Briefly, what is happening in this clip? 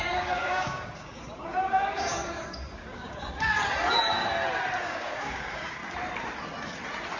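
Volleyball rally in a large gym: sharp slaps of the ball being served, set and hit at intervals, among the shouts and calls of players and spectators.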